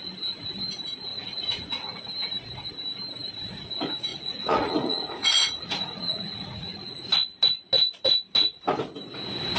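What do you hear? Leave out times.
Hammer blows on a steel oil expeller part held in a lathe's four-jaw chuck.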